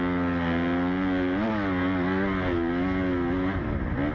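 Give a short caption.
Honda CRF250 motocross bike's four-stroke single-cylinder engine under hard riding, its pitch repeatedly climbing as it revs up and falling back as the rider shifts or rolls off, heard from a helmet-mounted camera.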